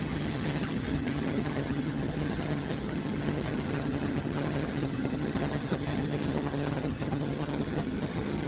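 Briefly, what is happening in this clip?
PKP ET22 electric locomotive pulling a passenger train away from the platform, with a low hum that steps up in pitch as it gathers speed. The passing coaches' wheels click rhythmically over the rail joints.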